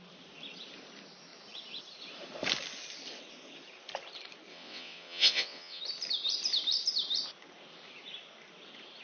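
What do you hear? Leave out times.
Songbirds chirping and calling all around.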